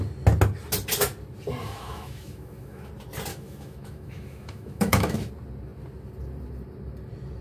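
Scattered clicks and knocks of hands handling and twisting the stripped ends of electrical wire: several in the first second and a half, one midway, and a louder one about five seconds in.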